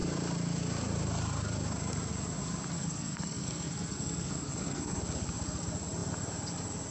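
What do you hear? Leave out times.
Outdoor ambience of insects droning on one steady high tone.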